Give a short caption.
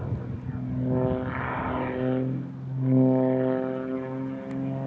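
Extra 330SC aerobatic monoplane's six-cylinder Lycoming engine and propeller droning through a display routine, the pitch shifting as power and airspeed change. Late on, the note drops steadily as the aircraft passes by.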